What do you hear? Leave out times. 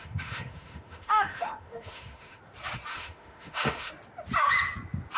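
Children bouncing on a backyard trampoline: a string of short thumps and rattles from the mat and netting.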